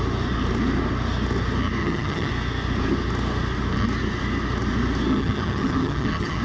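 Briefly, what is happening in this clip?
A whole start line of vintage motocross bikes running together: a dense, steady engine din with throttles blipped over and over, short rising revs from many bikes at once.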